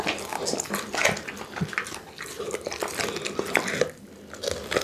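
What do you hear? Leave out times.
Pit bull chewing and crunching a raw pony rib close to the microphone: irregular, rapid cracks and crunches of teeth on bone throughout.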